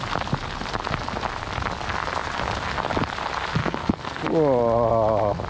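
Hail pelting down, hailstones striking close by as a dense patter full of sharp ticks. About four and a half seconds in, a man calls out a long, wavering "whoa".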